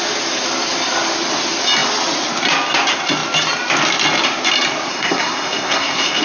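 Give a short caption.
Tap water running and splashing over a coconut crab in a metal bowl in a stainless steel sink as it is scrubbed by hand, with scattered sharp clicks and knocks of the hard shell and legs against the bowl.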